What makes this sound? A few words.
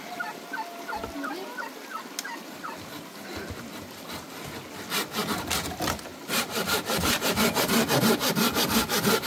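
scraping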